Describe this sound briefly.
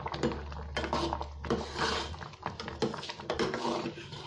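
A steel spoon stirring milky rice pudding in a metal pot, clinking and scraping irregularly against the pot's sides and bottom.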